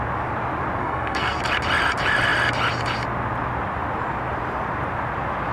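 Rustling and crackling of fallen willow branches and leaves for about two seconds, starting a second in, as someone moves through the debris. Under it is a steady outdoor background with a faint low hum.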